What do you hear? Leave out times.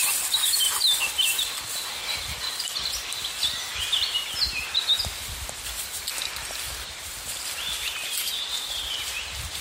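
Labrador retrievers moving through long grass: rustling and a dog panting close by, with small birds chirping.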